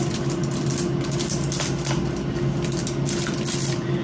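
Knife and fork cutting through cooked pork spare ribs on an aluminium-foil-lined tray: a steady run of small clicks and crinkly scrapes of metal on foil.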